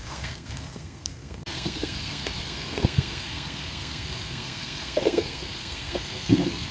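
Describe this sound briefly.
Whole spices dry-roasting in a nonstick pan.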